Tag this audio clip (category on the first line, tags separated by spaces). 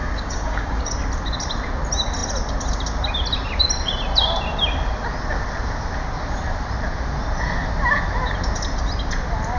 Soundscapes > Nature
phenological-recording nature meadow natural-soundscape raspberry-pi field-recording alice-holt-forest soundscape